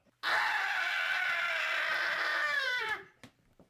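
A child's long, loud scream, held steady for over two seconds, then falling in pitch as it trails off.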